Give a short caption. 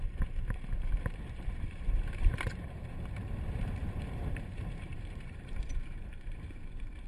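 Cannondale Trail SL1 mountain bike rolling down a rocky gravel track: a steady rough rumble of tyres on gravel and wind on the microphone, with the bike rattling and sharp knocks as it hits stones.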